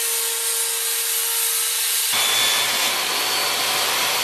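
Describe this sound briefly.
Table saw running steadily with a low motor hum while a wooden box is pushed along the fence through the blade.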